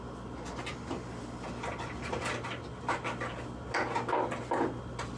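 Light clicks and knocks of makeup products and their containers being handled and set down, with a quick run of several sharper taps about four seconds in.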